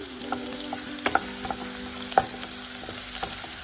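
Chopped ginger and garlic sizzling in hot oil in a frying pan over a high flame, stirred with a spatula that taps against the pan several times. The aromatics are being fried until their raw smell cooks off.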